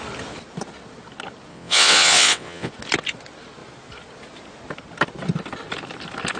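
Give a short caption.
Small metallic clicks and ticks as screws are turned by hand through a perforated steel repair strip into a plastic housing.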